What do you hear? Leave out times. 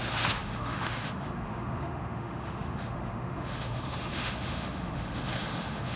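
Paper instruction booklet rustling and sliding under a hand.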